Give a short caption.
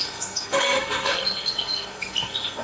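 European goldfinch singing.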